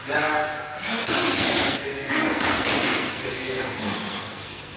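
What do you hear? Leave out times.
Punches landing on leather focus mitts.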